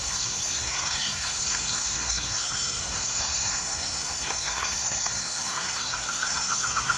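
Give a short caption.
Wild outdoor ambience: a steady, pulsing high insect drone.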